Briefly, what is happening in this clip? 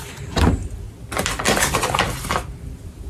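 Plastic piping bag crinkling and rustling in irregular bursts as it is squeezed and worked by hand to push the paste down toward the tip.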